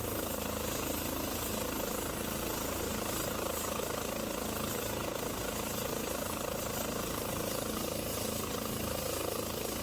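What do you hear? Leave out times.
Airbus EC135 twin-turbine air-ambulance helicopter running on the ground with its rotors turning, a loud, steady mix of turbine and rotor noise ahead of takeoff.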